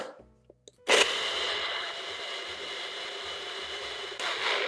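NutriBullet blender running for about four seconds, grinding seeds, oats and liquid into a thick dressing, then stopping. A few clicks come first as the cup is seated on the base.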